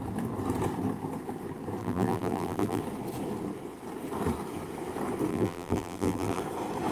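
Kayak hull dragged over sand and gravel: an uneven scraping hiss with a few short knocks.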